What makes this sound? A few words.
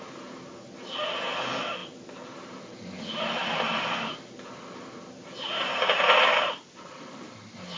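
snoring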